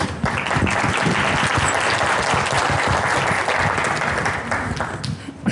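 Audience applauding. The clapping starts all at once, holds steady and dies away about five seconds in.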